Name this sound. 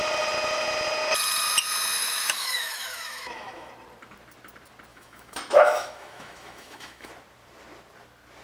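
drill press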